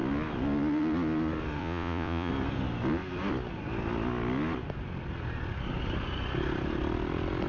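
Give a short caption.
KTM motocross bike engine heard close up from on board, revving hard and falling away again and again as the throttle is opened and shut on the dirt track.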